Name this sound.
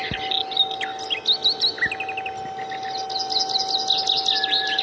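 bird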